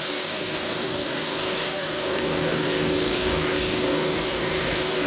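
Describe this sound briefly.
Pressure washer engine running steadily, under the continuous hiss of high-pressure water spraying from a 14-inch BE Whirl-a-Way surface cleaner as it is pushed over concrete.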